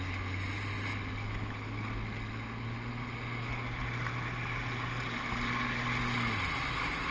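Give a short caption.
Jet ski engine running under way, with water rushing and spraying off the hull.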